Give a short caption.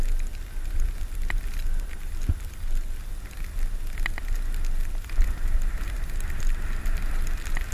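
Wind buffeting an action camera's microphone during a fast run down a groomed snow slope: a steady low rumble, with crackling and scattered sharp clicks from riding over packed snow.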